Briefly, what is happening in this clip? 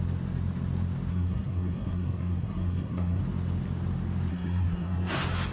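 Standing steam locomotive at rest, with a steady low mechanical hum and a fast, even throb throughout.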